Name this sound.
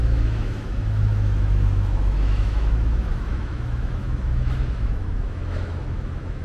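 vehicle engine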